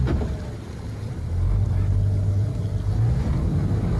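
Twin Yamaha outboard engines running at low speed in gear, churning the water with prop wash as the boat is manoeuvred on joystick control. The engine note drops about a second in, then builds again.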